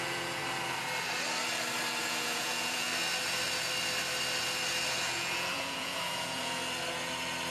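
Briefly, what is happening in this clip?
Drill rig's engine and hydraulic drive running steadily.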